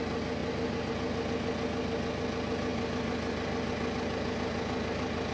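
Machinery running steadily in a fishing trawler's engine room: an unchanging mechanical drone with a strong low hum. The Mitsubishi S6R2 main engine on view is shut down, so the sound comes from other running machinery.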